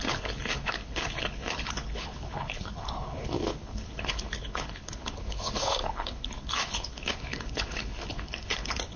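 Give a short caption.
Close-miked chewing and wet mouth sounds from someone eating bibimbap and doenjang (soybean-paste) stew, with many small irregular crunching clicks.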